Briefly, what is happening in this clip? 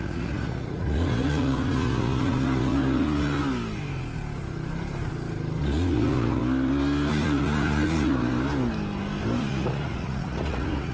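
Dirt bike engine revving up and easing off over and over.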